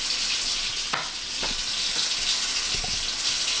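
Water running steadily, with a few light knocks.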